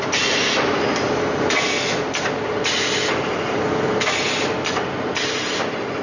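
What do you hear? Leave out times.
Automatic atta (flour) pouch packing machine running: a steady mechanical hum with frequent short bursts of hiss.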